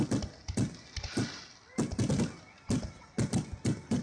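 Aerial fireworks bursting in a rapid, irregular string of sharp bangs, several a second, each trailing off in a short rumble.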